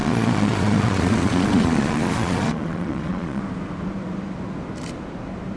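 Road traffic noise with a tram approaching along its track. About two and a half seconds in it cuts to a quieter scene: a steady low hum as a tram approaches over grass-covered track.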